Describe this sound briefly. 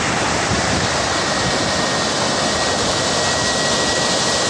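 Floodwater rushing steadily over a small reservoir dam's spillway and churning into whitewater below it. The reservoir is full after heavy rain and spilling over.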